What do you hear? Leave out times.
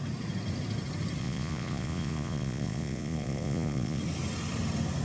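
Road traffic: car and truck engines running and passing in a steady wash of street noise.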